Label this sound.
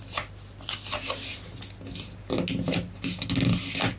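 paper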